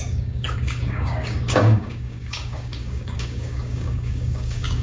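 Close-up eating and drinking sounds: a slurping sip from a mug near the start, then scattered small clicks, smacks and rustles from hands pulling apart a shrimp burger and handling its paper wrapper, over a steady low hum.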